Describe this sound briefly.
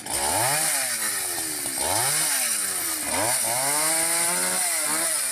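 Two-stroke chainsaw idling.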